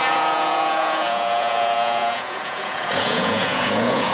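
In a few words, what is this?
truck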